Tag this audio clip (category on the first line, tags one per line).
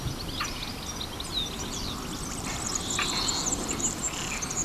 Sound effects > Animals
BIRDSONG
FROGS
LAKE
NATURE
WILDLIFE